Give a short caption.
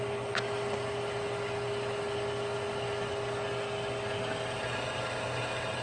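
Steady electrical hum and buzz from a neon sign transformer driving a CO2 laser tube on about 15 kV AC, the discharge arcing through the tube.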